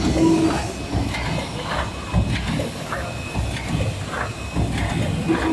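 MYZG-100 paper lid making machine running, a steady mechanical clatter with regular clacks about twice a second as it cycles. A short low tone sounds twice, once near the start and once near the end.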